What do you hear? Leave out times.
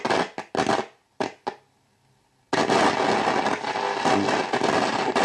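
Static hiss and crackle from a DeWald 310 valve radio's loudspeaker at full volume. It cuts in and out abruptly in many short bursts.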